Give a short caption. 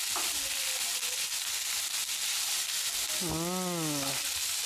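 Sliced onions, carrots, green beans and green peppers sizzling in oil in a frying pan as they are stir-fried.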